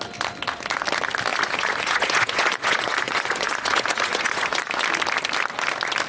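Crowd in the stands applauding, a dense patter of many hands clapping. A marching band's held chord cuts off just as the clapping begins.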